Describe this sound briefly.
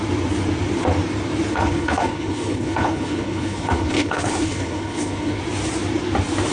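Fingers scraping and gathering powdered spices across a ceramic plate.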